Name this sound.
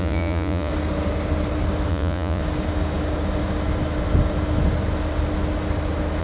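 truck engine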